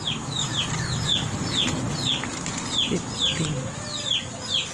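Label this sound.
bird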